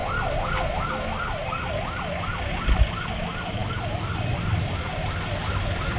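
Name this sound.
siren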